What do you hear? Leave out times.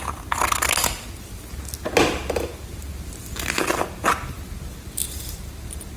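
Slime being squeezed by hand out of small plastic capsule containers, in a series of short crackling, squelching bursts.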